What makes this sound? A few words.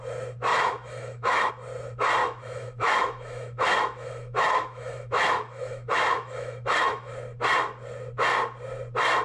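breathing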